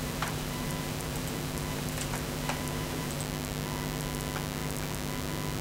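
A handful of faint computer mouse clicks, scattered a second or more apart, over a steady low hum.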